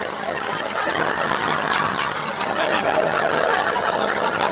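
Studio audience laughing loudly and steadily throughout.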